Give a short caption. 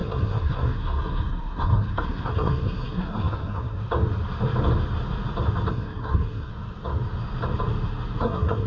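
Heavy rain falling: a dense steady rush with a low rumble underneath and many close drops ticking and splashing.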